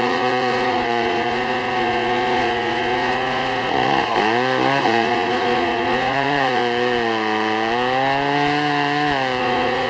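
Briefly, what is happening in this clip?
Two-stroke chainsaw running flat out and cutting wood.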